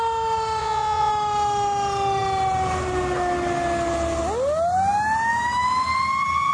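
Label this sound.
siren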